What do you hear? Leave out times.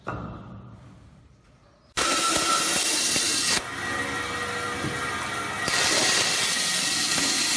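Band saw running and cutting a curve through a thick block of wood.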